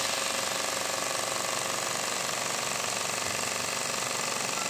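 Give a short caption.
Vacuum compression packing machine at work, with a steady hiss of air.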